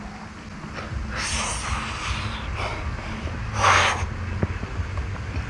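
A man breathing hard from the exertion of a high-volume pull-up workout: a few loud breaths about two seconds apart, over a steady low hum.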